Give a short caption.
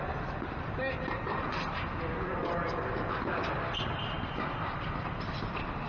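Doubles tennis rally on a hard court: sharp racket strikes and ball bounces at irregular intervals, with players' voices in between, inside an air-supported tennis dome.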